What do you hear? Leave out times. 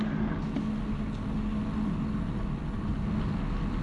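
Steady low road-vehicle rumble.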